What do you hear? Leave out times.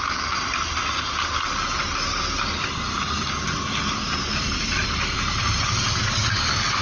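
Battery-powered Plarail toy train running on plastic track: a steady high whirr from its small motor and gears, with scattered light clicks from the wheels on the track.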